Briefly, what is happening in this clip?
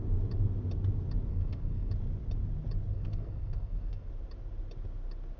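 Low, steady rumble of engine and road noise inside a moving car.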